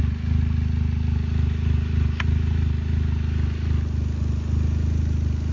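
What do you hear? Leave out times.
GM Ecotec car engine idling steadily with the hood open, its level and pitch not changing.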